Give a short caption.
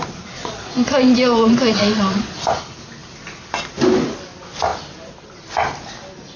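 Kitchen knife cutting bottle gourd on a wooden chopping board.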